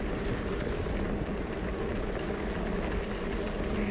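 Steady rumble of a fat-tire e-bike rolling over a bumpy gravel trail, tyre noise mixed with wind buffeting the microphone.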